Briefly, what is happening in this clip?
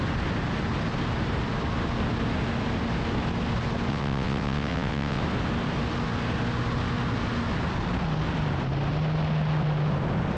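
750 Formula racing car's engine heard onboard under heavy wind rush.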